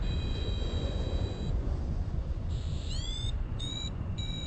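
Paragliding variometer beeping over steady wind noise on the microphone: a long steady tone, then a chirp rising in pitch and a run of short beeps about every half second, the pattern a vario sounds in rising air.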